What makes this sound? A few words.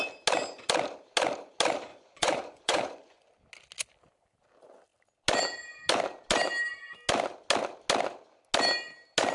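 pistol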